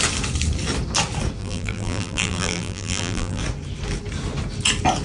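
A person chewing a mouthful of fresh lettuce leaf wrapped around spicy shrimp larb, with several crisp crunches spread through.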